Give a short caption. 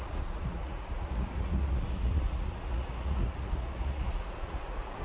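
Boeing 737-800's CFM56-7B turbofan engines running.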